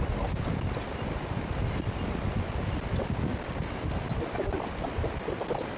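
Light metallic clinks and jingles as steel tent stakes and a tent pole are handled, with rustling of guy ropes, over a low rumble of wind on the microphone.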